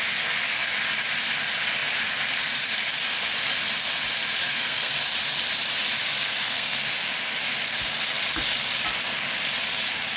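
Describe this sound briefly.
Whole peeled tomatoes sizzling steadily in hot oil in a frying pan, with a few light clicks of a metal spatula against the pan as they are pressed and turned.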